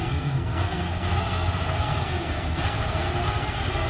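Motorcycle engines running and revving: a steady low rumble with engine notes that rise and fall again and again.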